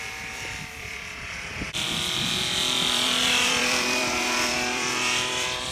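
Paramotor engine running steadily; after a cut about one and a half seconds in, a louder paramotor engine and propeller in flight, its pitch swelling and dipping.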